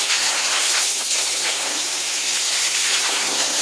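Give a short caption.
Motorcycle being washed: a steady hiss of water spray from a hose.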